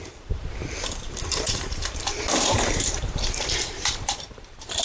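Handling noise from a plastic action figure being turned in the hand: scattered light clicks and rustles, with a louder rustle about two and a half seconds in and again at the very end.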